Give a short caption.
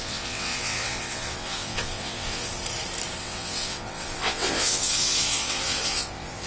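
Blue painter's masking tape being peeled off painted metal and crumpled.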